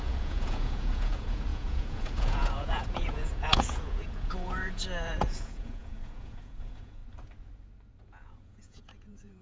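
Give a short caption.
Inside a truck cab while driving slowly on a dirt road: a steady low rumble of engine and tyres with rushing wind-like noise.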